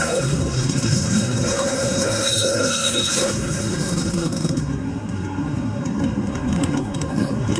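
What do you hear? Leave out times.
Tatra T3 tram pulling in and slowing to a stop, its wheels rumbling on the rails.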